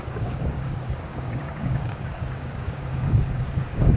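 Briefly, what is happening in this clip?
Butternut squash vine leaves rustling.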